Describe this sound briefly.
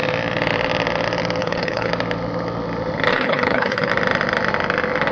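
Motorcycle engine running while riding, mixed with wind noise on the microphone.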